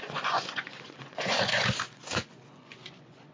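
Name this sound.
plastic wrap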